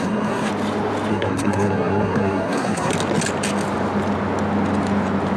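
Light clicks and scrapes of PVC pipe fittings and a primer can being handled, a few times, over a steady low hum.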